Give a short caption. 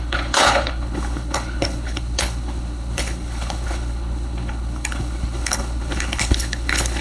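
Thin plastic wrapping being cut with scissors and peeled off a small plastic diffuser by hand: scattered crinkles and clicks.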